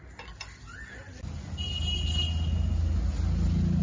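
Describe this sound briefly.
Chickpeas boiling hard in a clay pot, a low rumbling boil that builds up louder and cuts off suddenly.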